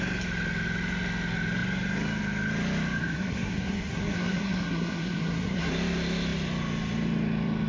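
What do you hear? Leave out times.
Quad (ATV) engine running while riding, its pitch rising and falling with the throttle.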